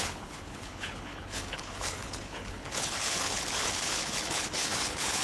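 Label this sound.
plastic bag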